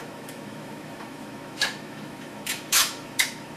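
Clear adhesive tape pulled from a roll and torn: a few faint ticks, then a quick run of short, sharp rips and snaps in the second half, the loudest and longest about two and a half seconds in.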